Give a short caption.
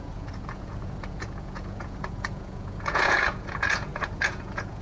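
Metal parts of a Goodyear 2-ton hydraulic trolley jack being handled as its handle is fitted into the socket: scattered clicks and knocks.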